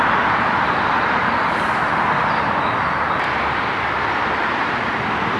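Steady outdoor background noise: an even rush at a constant level, with no distinct events.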